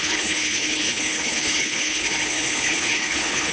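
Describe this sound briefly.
Sandblasting gun blasting rust off a perforated metal stove plate.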